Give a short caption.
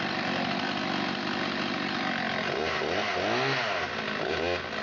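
Husqvarna 61 chainsaw's two-stroke engine idling steadily.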